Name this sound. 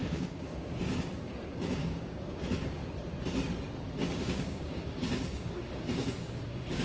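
freight train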